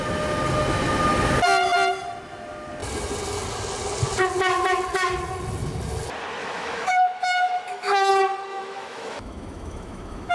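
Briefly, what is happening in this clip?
Train horns sounding a rapid series of short, loud blasts, some stepping between two notes.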